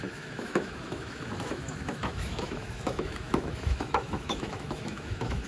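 Footsteps on wooden boardwalk planks: irregular knocks about two a second over a steady background hiss.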